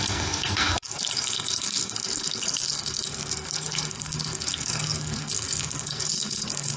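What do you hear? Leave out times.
Popiah frying in shallow oil in a stainless steel pan.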